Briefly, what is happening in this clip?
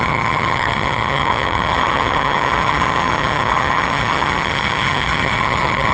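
Airflow rushing over a paraglider pilot's harness-mounted camera in flight: a steady wind noise that swells and eases a few times.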